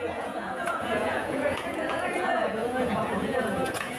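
Indistinct chatter of several voices, with a couple of short sharp knocks in the second half.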